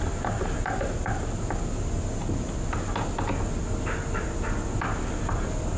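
Screwdriver running screws into a McCulloch Mac Cat chainsaw's plastic top housing: scattered light clicks and ticks, some in quick pairs, as the screws are turned and worked back and forth.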